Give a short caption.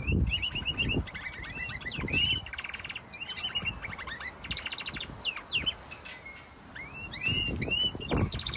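Domestic canaries singing: continuous rapid trills and warbled phrases. A few low thumps are heard.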